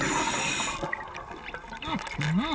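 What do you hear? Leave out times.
A scuba diver breathing through a regulator underwater.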